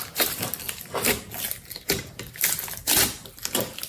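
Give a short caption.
Hands squeezing, kneading and stretching a large mass of glossy slime mixed with clay and glitter, giving a dense, irregular run of sticky clicks and crackles.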